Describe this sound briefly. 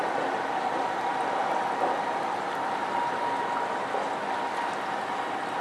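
A boat motor running at low speed, with a steady hum, while water gurgles and washes along the hull.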